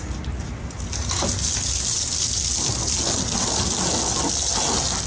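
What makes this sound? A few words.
hose spray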